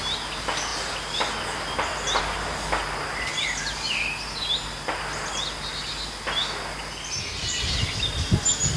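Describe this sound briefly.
Distant small-calibre rifle shots from a shooting range.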